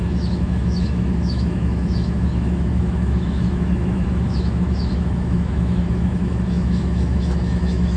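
Parked diesel locomotive idling with a steady low drone. A bird chirps several times during the first half.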